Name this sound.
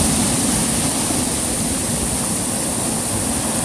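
waves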